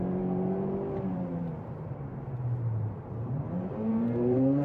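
Mazda car engine heard from inside the cabin at motorway speed: the engine note holds steady, sinks over a couple of seconds, then climbs steeply in the last second or so as a downshift into a low gear sends the revs high.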